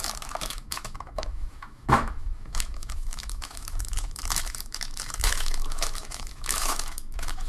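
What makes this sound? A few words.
card pack wrapper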